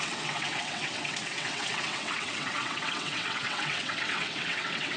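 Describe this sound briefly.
Battered fish pieces deep-frying in hot oil.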